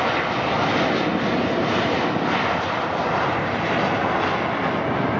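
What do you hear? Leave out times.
Kawasaki C-1 transport's twin Pratt & Whitney JT8D turbofans running as it taxis, a steady jet roar.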